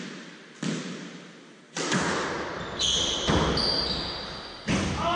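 A squash ball cracking off rackets and court walls, about one sharp hit a second, each with a short echo in the enclosed court. In the second half, shoes squeak on the wooden floor as the players move.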